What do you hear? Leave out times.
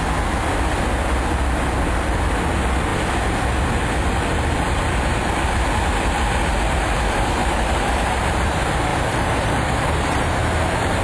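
Steady running rumble of a moving electric transit vehicle.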